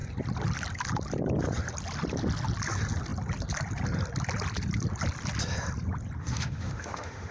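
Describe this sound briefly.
Water splashing and sloshing right at a phone's microphone held at the surface by a swimmer, with irregular splashes from the swimming strokes and wind rumble on the microphone.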